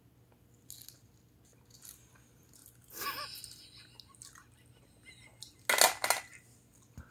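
Steamed chestnut shells being cracked and peeled by hand: a crunchy crackle about three seconds in, then two short, sharp knocks about six seconds in, the loudest sounds here.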